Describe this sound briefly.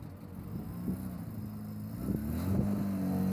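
Classic car engines running.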